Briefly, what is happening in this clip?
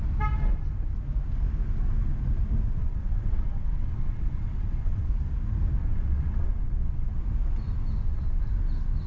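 Steady low rumble of a car's engine and tyres heard from inside the cabin as it drives along a street.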